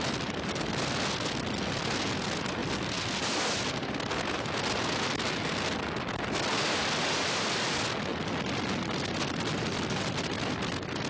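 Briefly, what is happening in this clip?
Heavy wind rushing over the microphone of a moving vehicle, with engine and road noise under it, swelling and easing a little now and then.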